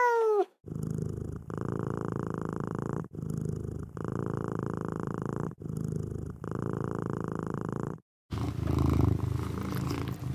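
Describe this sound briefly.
Domestic cat purring in several separate stretches with short breaks between them.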